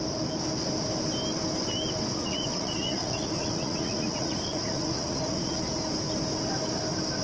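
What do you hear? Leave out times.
Steady high-pitched insect chorus with no break, with a low steady hum under it and now and then a quick run of short chirps.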